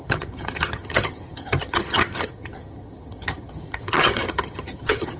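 Small plastic lip balm tubes clicking and clattering as they are handled and set down among the others: about a dozen light, irregular knocks, the loudest about four seconds in.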